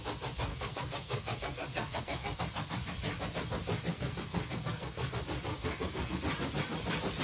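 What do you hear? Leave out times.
Train running.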